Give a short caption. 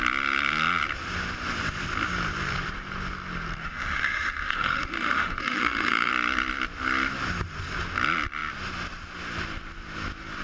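Dirt bike engine heard from on the bike, revving up and falling back over and over as the rider accelerates out of turns and up hills and backs off for jumps and corners around a motocross track.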